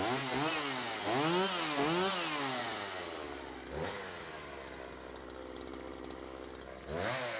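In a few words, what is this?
chainsaw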